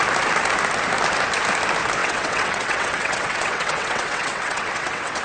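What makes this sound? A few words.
applause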